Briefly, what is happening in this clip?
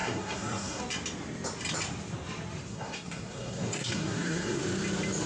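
Scattered light metallic clinks and ticks from a motorcycle wire-spoke wheel being trued on a stand, as a spoke wrench works the spoke nipples.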